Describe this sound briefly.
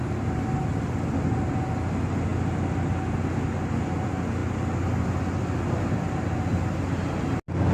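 Steady low mechanical rumble and hum of container-terminal machinery and engines, with a faint steady whine over it for part of the time.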